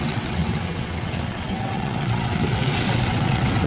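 Mahindra jeep's engine running steadily as the jeep drives slowly along a rough dirt lane, heard from inside the cab as a low drone that grows slightly louder near the end.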